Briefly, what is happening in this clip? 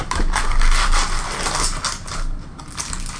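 Hockey card packs being torn open by hand from a hobby box: wrappers crinkling and ripping in irregular bursts, with short clicks and gaps between.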